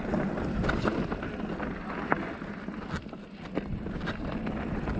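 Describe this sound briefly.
Felt Decree 3 mountain bike ridden over a dry dirt and loose-rock trail: steady tyre noise on the dirt, with many sharp knocks and rattles as the bike goes over rocks and bumps.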